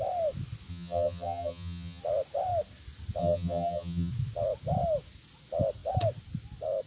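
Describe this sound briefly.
Spotted dove cooing.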